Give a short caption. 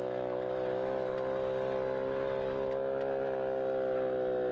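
Small motorcycle engine running at a steady high rev under throttle while riding.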